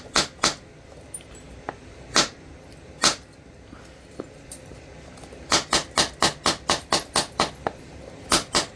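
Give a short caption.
Flint being knapped.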